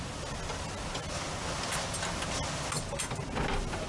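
A few sharp metal clicks and clanks, the loudest about three seconds in, as tie-down hooks and straps are worked at the frame of a power wheelchair on a van floor.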